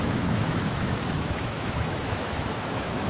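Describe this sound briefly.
Small sea waves washing and foaming over shoreline rocks.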